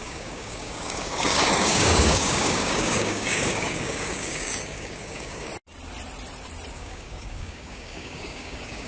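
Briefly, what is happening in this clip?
Sea waves washing and splashing against shoreline boulders, surging in several swells.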